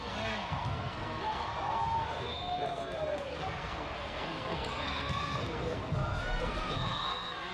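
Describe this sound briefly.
A volleyball being hit and bouncing, with many short, high squeaks from players' shoes on the court floor, over continuous chatter from spectators.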